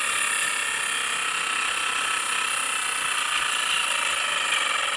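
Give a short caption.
Pedal-driven vacuum blower running with a steady high whine, its impeller scraping against the housing. The bearings are off-centre, so the blower wheel rubs the casing and the pedaller meets heavy resistance. The sound shifts abruptly a few times.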